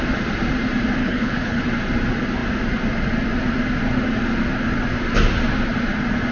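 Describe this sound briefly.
Metro trains standing at an underground platform: a steady hum and rumble of running train equipment under the station ceiling.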